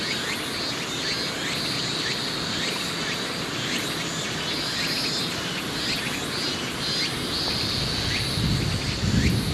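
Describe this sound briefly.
Insects calling in a continuous chorus: a high steady trilling with repeated pulsing calls and short falling chirps, over a steady background hiss.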